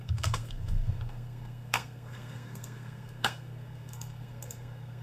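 A few separate computer-keyboard key presses and clicks, spaced out with pauses between them, over a steady low hum.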